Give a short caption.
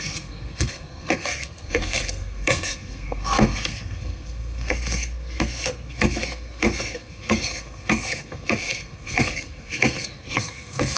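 Kitchen knife slicing green bell pepper into strips on a wooden cutting board, each cut ending in a knock of the blade on the board.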